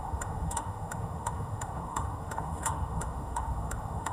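A car's turn-signal or hazard flasher ticking evenly, about three clicks a second, over a faint low hum of the idling car.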